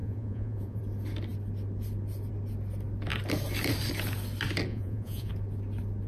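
Paper and brush being handled on a tabletop: a brief cluster of rustling, scraping and sharp taps about halfway through, over a low steady hum.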